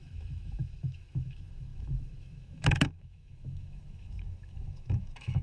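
Underwater sound picked up through a camera housing: an uneven low rumble of moving water, with a sharp crackling burst about two and a half seconds in and two shorter ones near the end.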